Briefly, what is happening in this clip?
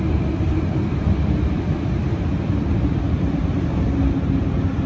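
Hanshin 'Jet Car' local electric train running, heard from just behind the cab: a steady rumble of wheels on rail with a faint motor whine that slowly falls in pitch as the train slows into a station.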